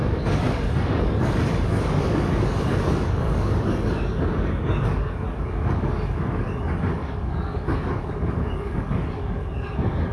Sound effects > Vehicles
subway Train in Kiyv
recorded on Xaiomi 14 3:51 Open door
metro, station, subway, train, underground